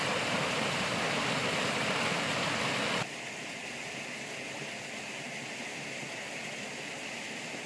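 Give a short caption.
River water rushing steadily, growing slightly louder.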